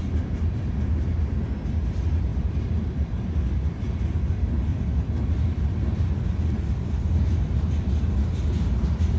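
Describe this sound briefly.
Freight train of covered hopper cars rolling past: a steady low rumble with wheels clicking over the rail joints.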